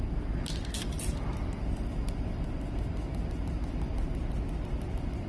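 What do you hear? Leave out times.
Coloured pencils scratching on paper in quick, even strokes.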